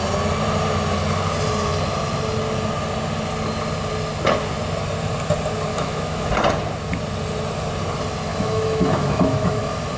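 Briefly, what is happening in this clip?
Hitachi Zaxis 350 excavator's diesel engine and hydraulics working as it loads coal into a dump truck, the engine note rising and falling with each swing.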